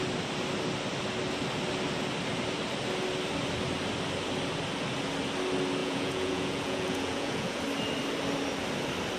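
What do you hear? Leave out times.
Stream rushing in white-water cascades over rocks: a steady, even rush of falling water.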